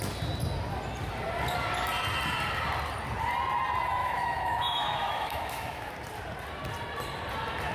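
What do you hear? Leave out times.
Indoor volleyball game in a large gym: voices calling out and chattering, with the thuds of the volleyball being hit and bouncing on the hardwood court.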